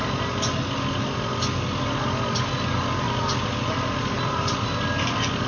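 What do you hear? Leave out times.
Microdermabrasion machine's vacuum pump running with a steady low hum while its suction wand is worked over the skin, with a few faint clicks.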